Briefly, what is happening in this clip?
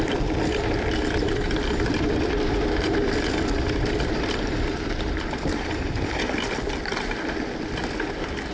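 Steady rumble and hum of a vehicle in motion, with a few sharp knocks and rattles along the way.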